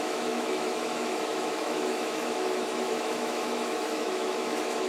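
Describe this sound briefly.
A steady mechanical hum made of several held tones.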